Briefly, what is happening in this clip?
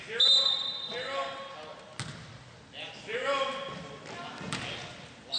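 A basketball bouncing a few times on a hardwood gym floor, the thuds echoing in the large hall, with voices from the players and spectators.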